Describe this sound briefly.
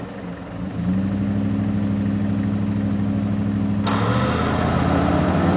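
Vehicle engine held at raised revs under heavy load, dipping and picking up again a few times, while a Jeep Grand Cherokee bogged in deep mud is pulled out on a rope.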